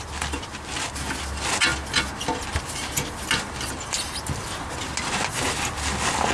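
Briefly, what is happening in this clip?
The rusted stub of an exhaust pipe being twisted and pried with locking pliers where it meets the catalytic converter: irregular metal scraping, clicks and short squeals as the slit pipe is worked loose.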